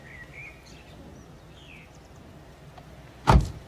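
A car door shutting once: a single heavy thump about three and a half seconds in, after a few faint high chirps.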